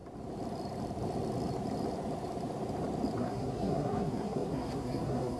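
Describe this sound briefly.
Small outboard motor running steadily at low speed as the boat trolls, with water noise from the wake.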